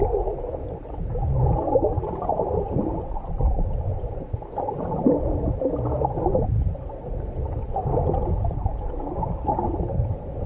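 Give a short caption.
Muffled underwater gurgling and rumbling of water moving around a camera held below the surface while snorkeling, dull and deep with no high tones.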